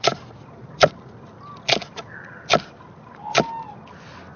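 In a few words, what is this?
knife chopping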